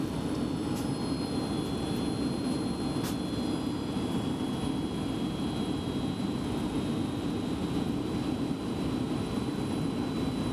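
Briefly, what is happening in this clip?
Steady jet airliner noise heard from inside the passenger cabin during the descent to land: an even roar of engines and airflow, with a faint high whine riding on top.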